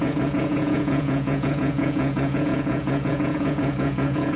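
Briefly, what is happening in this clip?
Freshly rebuilt half-bridge-ported Mazda 13B-REW rotary engine being started.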